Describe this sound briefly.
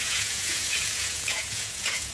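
Egg-yolk-coated rice frying in a wok with a steady sizzle. A metal spatula repeatedly scrapes and turns the rice against the pan as it is stir-fried so the grains separate.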